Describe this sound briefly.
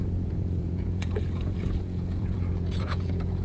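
Steady low drone of a boat motor running, with a few short clicks and rattles as a wire crab hoop net is handled.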